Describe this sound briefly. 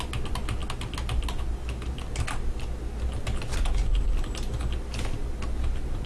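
Computer keyboard typing: quick, irregular keystrokes throughout, with a few louder key presses.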